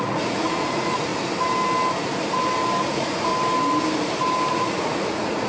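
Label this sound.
reversing alarm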